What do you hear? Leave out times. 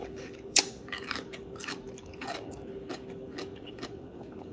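Close-miked biting and chewing of a crunchy baby dill pickle.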